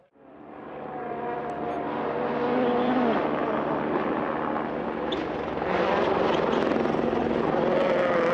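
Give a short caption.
Ford Fiesta WRC rally car's turbocharged 1.6-litre four-cylinder engine driven flat out, revving up and down again and again through gear changes and lifts.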